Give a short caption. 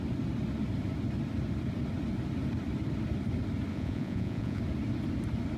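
Steady low rumble and rush of air inside the cab of a 2014 Ram 1500 pickup, from the running truck and its climate-control fan, with a few faint clicks.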